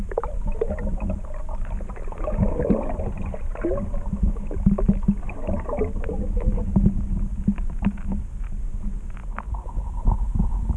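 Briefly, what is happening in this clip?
Muffled underwater sound of a camera moving through water: a steady low rumble with gurgling and many small clicks and knocks.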